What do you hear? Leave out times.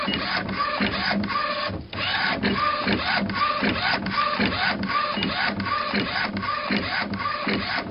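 Golf ball printing machine running.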